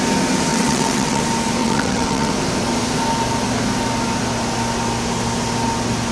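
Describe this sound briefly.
Steady hum inside a KRL electric commuter train car, from its air conditioning and electrical equipment.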